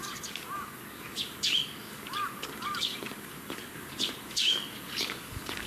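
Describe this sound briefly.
Small birds calling: scattered short chirps, some as pairs of quick arched notes, over a low steady background.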